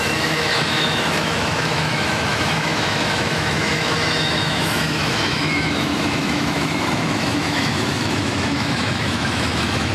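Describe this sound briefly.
Long double-stack intermodal freight train rolling past: a steady rumble and clatter of wheels on rail, with thin steady squeals from the wheels.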